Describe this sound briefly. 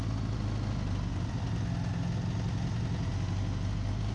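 Honda Gold Wing GL1000's liquid-cooled flat-four engine idling steadily on choke, still cold and warming up towards operating temperature.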